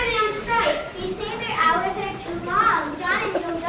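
Several young girls' voices from the stage, overlapping.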